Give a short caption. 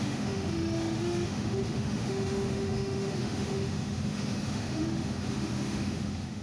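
Water fountain jets splashing, with wind noise on the microphone.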